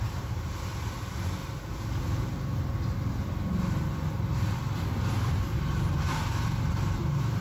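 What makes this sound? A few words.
background noise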